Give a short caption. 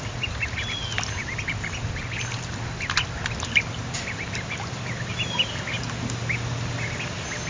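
Ducks calling: many short, high calls repeated over and over, with a steady low hum underneath and a few sharp knocks.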